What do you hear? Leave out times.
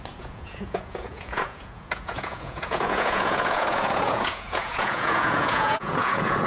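Skateboard wheels rolling loudly over pavement.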